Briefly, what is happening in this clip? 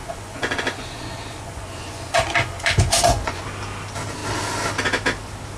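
Record autochanger running through its cycle.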